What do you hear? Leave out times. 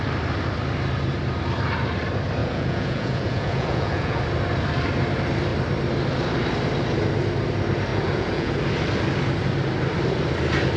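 A lash-up of several Union Pacific diesel-electric freight locomotives running, a steady low engine drone that grows gradually louder as the units draw near.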